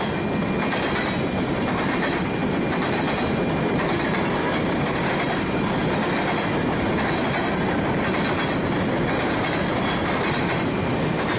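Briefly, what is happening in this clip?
Covered grain hopper cars of a freight train rolling past: a steady rumble of steel wheels on rail with clickety-clack over the rail joints and a faint steady high whine above it.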